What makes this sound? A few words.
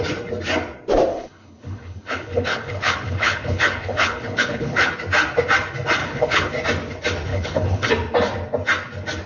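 rasp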